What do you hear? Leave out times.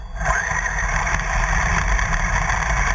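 RC car driving fast over grass, heard from a camera mounted on its body: a loud, steady rush of motor, drivetrain and rattle.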